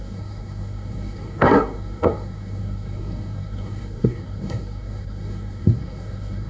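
A few sharp clinks and knocks of glass spice shakers and a herb grinder being handled over a china plate, the loudest about one and a half seconds in, over a steady low hum.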